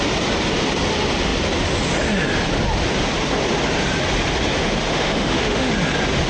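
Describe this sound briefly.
Multnomah Falls, a tall waterfall, rushing steadily: a constant, even roar of falling water that does not change.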